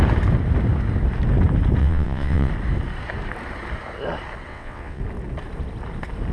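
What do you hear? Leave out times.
Wind buffeting the microphone of a helmet camera on a mountain bike descending at speed, a loud low rumble that swells and dips, with the bike rattling and clattering over a rocky dirt trail.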